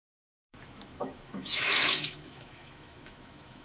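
Water from a bathroom sink tap running in a short gush of under a second about two seconds in, with a small knock just before it.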